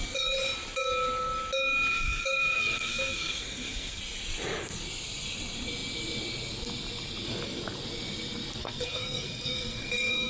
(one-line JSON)
{"date": "2010-07-02 09:12:00", "description": "Les vaches du Mont Bochor / Cows at the Mont Bochor. Binaural recording.", "latitude": "45.39", "longitude": "6.74", "altitude": "2066", "timezone": "Europe/Paris"}